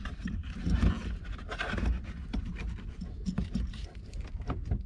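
Scraping, rustling and small irregular clicks of hands and a thin tool working at the mirror's wiring harness and plastic connector inside a stripped car door, over a low rumble.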